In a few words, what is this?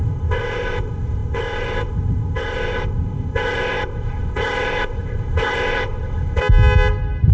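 car alarm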